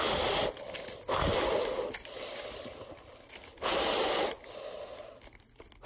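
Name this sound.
puzzle cube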